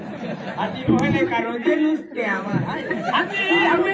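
Speech only: stage performers talking loudly, several voices at once.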